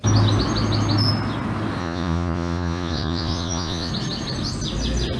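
Songbird singing: quick runs of repeated high notes in two or three phrases, over a steady low outdoor rumble. The sound starts abruptly about a quarter second in.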